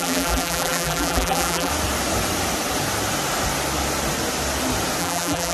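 Steady rushing of a tall waterfall pouring into a plunge pool.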